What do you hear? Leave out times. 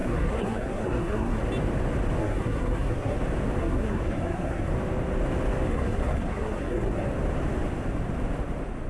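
Yamaha automatic scooter running under way, its engine whine rising slowly over the first two-thirds as it gathers speed.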